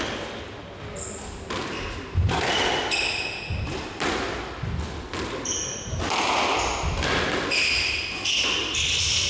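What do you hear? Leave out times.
Squash rally: the ball's repeated sharp smacks off rackets and the court walls come at an uneven pace. Short high squeaks of shoes on the wooden floor run between the hits.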